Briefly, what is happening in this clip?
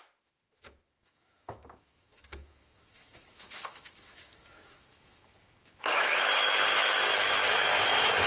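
DeWalt DCS382 20 V cordless reciprocating saw cutting through a thick cardboard tube.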